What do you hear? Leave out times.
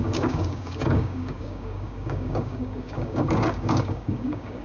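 Rabbits gnawing and tugging at a hanging seed treat stick, making irregular sharp clicks and knocks as the stick bumps against the wire mesh.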